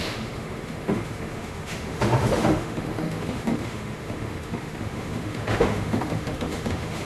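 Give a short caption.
Water at a rolling boil in a small stainless steel saucepan, with two eggs in it: a faint, steady bubbling with scattered pops.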